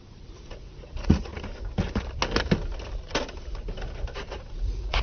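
A telescopic decoy pole being lowered and handled: a string of sharp clicks and knocks with some scraping, starting about a second in and growing busier near the end.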